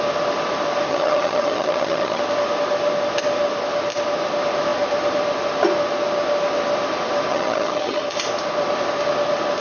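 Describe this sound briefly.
Electric welding arc running continuously: a steady hiss with a constant high hum, and a few faint clicks.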